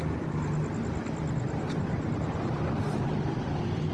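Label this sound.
vehicle engine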